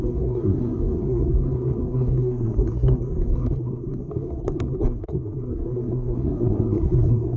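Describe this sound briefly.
Mountain bike being ridden hard along a dirt trail: a steady, loud rumble of tyres and rushing air, with scattered clicks and knocks from the bike rattling over rough ground.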